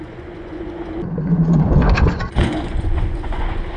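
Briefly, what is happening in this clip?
Mountain bikes coming down a dirt trail, tyres rolling and scrabbling over dirt and stones.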